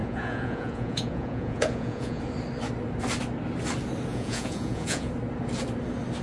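Scattered light clicks and knocks of small items being handled, about one a second, over a steady low hum.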